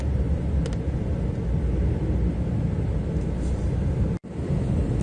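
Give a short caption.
Steady low rumble of diesel lorry engines running on a ferry's enclosed vehicle deck.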